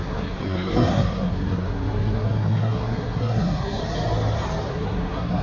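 Street traffic with a large vehicle's engine running steadily close by, over road noise.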